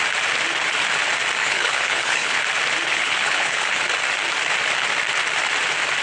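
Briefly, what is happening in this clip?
Steady rain falling on trees and foliage: an even hiss with scattered drip ticks.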